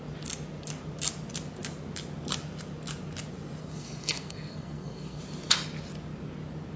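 Scissors snipping through protective film: a quick run of about nine short cuts, then a double snip and one louder, sharper cut near the end.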